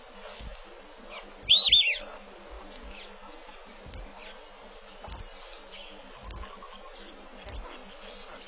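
A bird calls once about one and a half seconds in, a quick run of two or three arched chirping notes, over a steady background hiss with faint insect-like buzzing.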